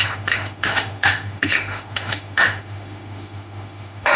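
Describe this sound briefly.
Spoonfuls of solid ghee being scraped and tapped into a nonstick kadhai.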